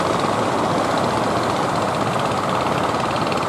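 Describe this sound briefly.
Steady drone of a wooden fishing boat's engine as it motors past, mixed with the wash of the sea.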